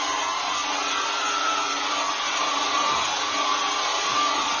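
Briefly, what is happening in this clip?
Vevor ultrasonic vinyl record cleaner running: a loud, steady, noisy hiss from the ultrasonic tank with a constant high whine over it.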